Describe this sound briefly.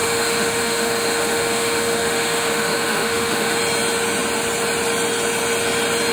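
Vacuum cleaner running steadily, its hose sucking dust off an air filter: an even rush of air with a steady motor tone.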